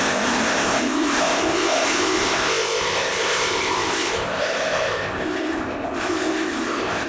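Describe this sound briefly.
A car engine idling.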